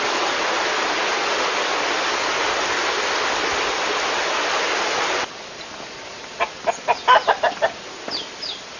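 A steady rushing noise cuts off suddenly a little past halfway. Then a chicken clucks in a quick run of about eight clucks, followed by two short, high, falling chirps from a small bird.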